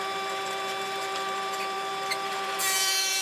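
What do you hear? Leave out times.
A table saw runs and rips pine boards lengthwise, its motor humming steadily under the hiss of the blade in the wood, across several abrupt cuts.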